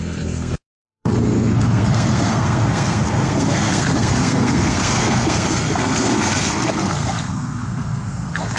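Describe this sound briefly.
Muddy water splashing and sloshing as a woven bamboo scoop basket is swept through shallow paddy water.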